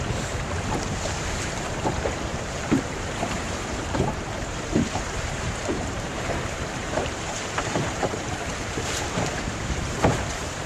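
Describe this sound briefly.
Choppy water slapping against the hull of a small drifting boat in irregular knocks, over a steady rush of wind on the microphone.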